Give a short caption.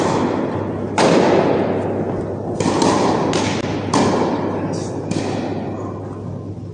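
Tennis rally on an indoor carpet court.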